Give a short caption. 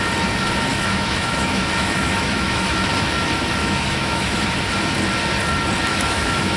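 Freight train cars rolling slowly past: a steady rumble of steel wheels on rail, with a steady high whine over it.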